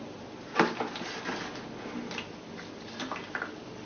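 Plastic tubing handled against the inside of a plastic bucket: one soft knock about a second in, then a few faint clicks over low room noise.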